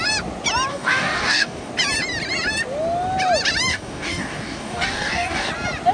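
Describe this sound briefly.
A flock of gulls calling over one another: many short, arched squawks in quick overlapping series, over a steady background hiss.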